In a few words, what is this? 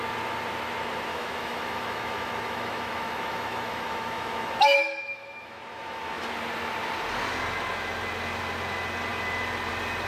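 diesel railcar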